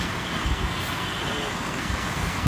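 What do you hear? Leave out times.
Motorcycle engine running at low road speed under dense traffic and road noise, with wind rumbling and buffeting the microphone.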